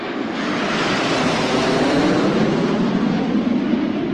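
A formation of nine BAE Hawk jet trainers passing low overhead, their Adour turbofan engines making a broad jet rush. The sound swells to its loudest about one to two seconds in, then eases off a little.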